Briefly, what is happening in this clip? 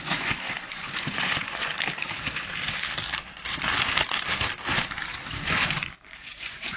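Crumpled brown kraft packing paper crinkling and rustling as it is pulled out of a cardboard box.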